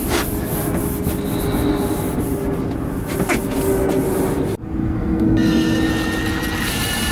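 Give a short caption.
Makita 18V cordless impact driver driving a screw into a van's sheet-metal wall panel.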